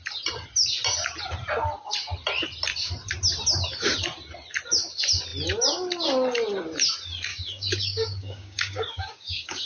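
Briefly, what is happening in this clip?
Small birds chirping in quick falling notes again and again, with chickens calling around them.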